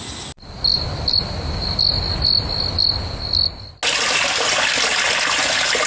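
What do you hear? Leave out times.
Chickens clucking, with a rooster among them, over the steady chirping of insects.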